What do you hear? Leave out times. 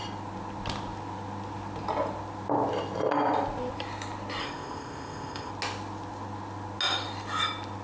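Scattered light clicks and clinks of kitchen utensils and dishes while strawberries and whipped cream are put onto a Dutch baby pancake in a cast-iron skillet.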